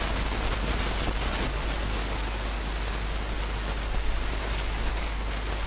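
Steady hiss with a low hum underneath: the background noise floor of a voice-over recording, with no distinct event standing out.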